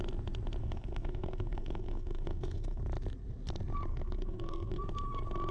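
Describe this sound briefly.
Wheels rolling over a wooden boardwalk: a steady rumble with a rapid clatter from the planks, and wind on the microphone.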